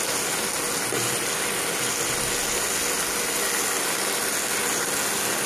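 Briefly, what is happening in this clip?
Marinated chicken breast pieces sizzling steadily as they shallow-fry in a little fat in a non-stick pan.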